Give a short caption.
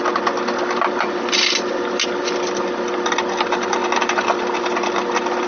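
Screwdriver driving screws into the steel frame of an IKEA VITTSJÖ laptop table, with irregular metallic clicks, scrapes and rattles as the tool and hardware knock against the tubing.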